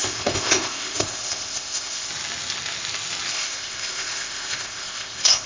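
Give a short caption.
Mixed vegetables sizzling steadily in a steel kadai, stirred with a slotted steel spatula that clinks and scrapes against the pan now and then.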